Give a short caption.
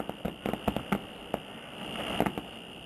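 A fireworks display: many aerial shells bursting in a rapid, overlapping string of bangs and crackles.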